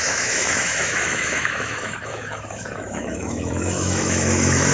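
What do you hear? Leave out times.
Steady heavy rain hissing on a wet village road.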